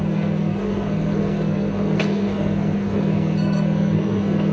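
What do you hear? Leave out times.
Steady low mechanical hum, with a few faint clicks and taps over it.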